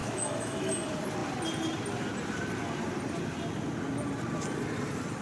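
Steady street traffic noise from motorbikes and vehicles going by, with the voices of people around mixed in.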